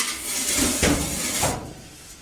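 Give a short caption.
Metal pots clanking and scraping on the steel top of a wood cookstove: a few sharp clanks.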